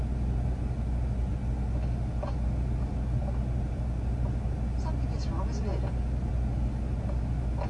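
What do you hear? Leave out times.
Steady low drone of an idling semi-truck engine heard inside the cab, with faint film dialogue coming from a small screen's speaker in short snatches.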